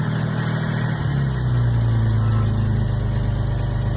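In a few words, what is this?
car engine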